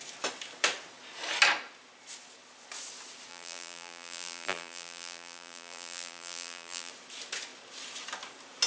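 Serving utensils and dishes clinking and scraping as chicken pieces are lifted from a casserole dish onto a platter: a few separate clinks, a short scrape about one and a half seconds in, and a quick cluster of clatter near the end.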